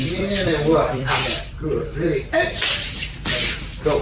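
Indistinct talking voices in a room, with a few short hissing sounds in between, the sharpest a little over halfway through.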